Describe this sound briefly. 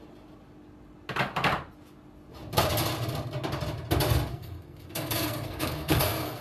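Kitchen items being handled.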